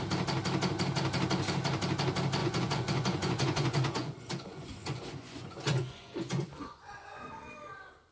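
CNY computerised embroidery machine stitching at speed, a fast, even clatter of needle strokes over a low motor hum, running normally after its repair. The stitching stops about three and a half seconds in, and a few separate mechanical knocks follow as the design finishes.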